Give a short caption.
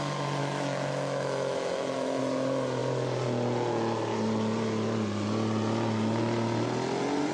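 Semi truck's diesel engine under full throttle pulling a weight sled.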